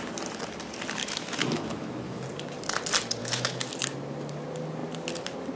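Plastic packaging crinkling and crackling in irregular bursts as it is handled: the plastic packet holding a diamond painting kit's bags of drills.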